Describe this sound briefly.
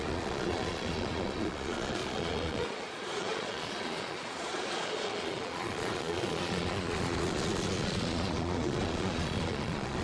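Coal hopper cars of a freight train rolling steadily past, their steel wheels rumbling and clicking over the rail joints.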